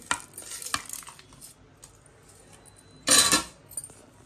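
Dry roasted spices, lentils and dried red chillies being scraped off a ceramic plate and tipped into a steel mixer-grinder jar. A few light clicks come first, then a short, loud clatter a little past the middle.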